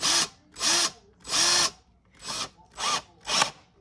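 Cordless drill run in about six short trigger pulls, the motor spinning up and winding down each time, driving a screw into furniture wood.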